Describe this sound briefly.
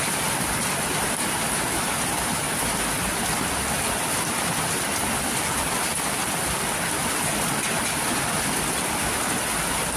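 Heavy rain falling steadily, a dense even hiss with scattered drop ticks, with water pouring off the edge of a roof.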